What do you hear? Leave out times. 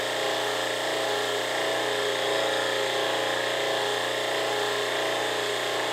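Vevor 10,000 PSI hydraulic pump running steadily with a constant hum as it drives the press brake's 50-ton rams down to bend 5/16-inch steel; it starts abruptly. The pump is lightly loaded, staying under 1,000 PSI for this bend.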